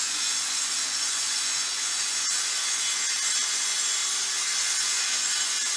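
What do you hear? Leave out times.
Festool AT 65 plunge-cut track saw running at full speed and ripping through a wooden board as it is pushed along its guide rail: one long, steady cut.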